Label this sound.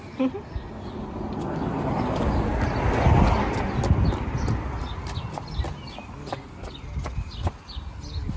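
car traffic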